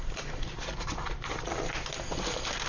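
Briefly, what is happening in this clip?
Paper rustling and swishing as a large printed instruction booklet is handled and its pages shifted, with scattered light taps and clicks as it is moved about on a table.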